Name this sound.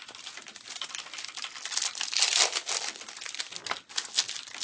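card pack wrapper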